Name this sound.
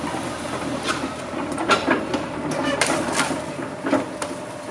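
excavator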